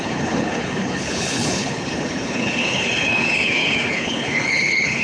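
Train of LHB passenger coaches rolling slowly through a station, with a steady rumble of wheels on the rails. From about halfway through, the wheels set up a high-pitched squeal on top of the rumble, as the train slows on arrival.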